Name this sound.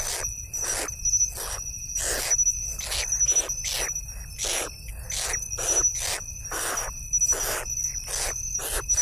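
owl chick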